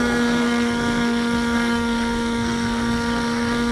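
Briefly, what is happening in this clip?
Brushless electric motor and propeller of a Dynam Hawk Sky RC plane, heard from a camera mounted on the plane in flight: a steady whine with a rush of air.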